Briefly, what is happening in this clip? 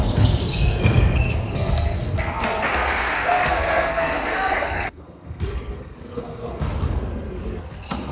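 Live sound of a basketball game in a gym: the ball bouncing on the wooden court, with players' voices calling out, echoing in the large hall.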